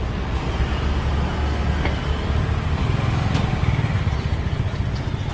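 Steady low rumble of road traffic, with a couple of faint ticks around one and a half and three and a half seconds in.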